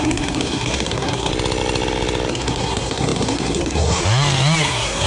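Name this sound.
chainsaw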